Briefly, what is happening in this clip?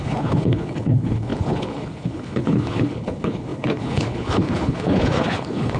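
Handling noise: irregular short knocks, clicks and rustling as gloved hands work at the plastic inner door module of a minivan's sliding door.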